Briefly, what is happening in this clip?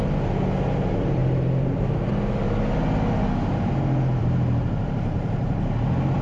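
Boat engine running steadily at speed, its low pitch wavering up and down a little.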